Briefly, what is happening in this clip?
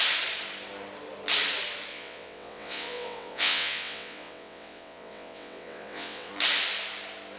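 Sparks cracking across the two metal spheres of a sphere gap at 100 kV: seven sharp cracks at uneven intervals, four of them loud, each ringing away in the room's echo. Under them runs a steady electrical hum.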